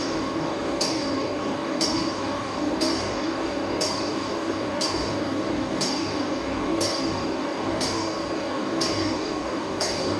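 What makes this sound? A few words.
disinfection robot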